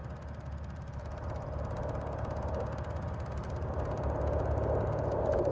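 Steady low rumble of a running engine, with a constant hum of several held low tones.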